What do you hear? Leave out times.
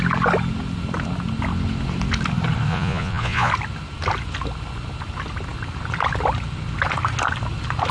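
Hands splashing and scooping through a shallow muddy puddle: irregular short splashes.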